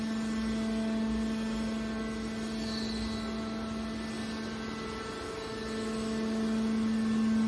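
Hydraulic scrap-metal baler's power unit running with a steady hum while the ram slowly pushes a compressed bale of steel wire out of the chamber. The hum swells slightly and cuts off near the end.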